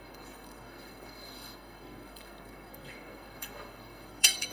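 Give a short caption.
A metal fork clinking against a ceramic plate.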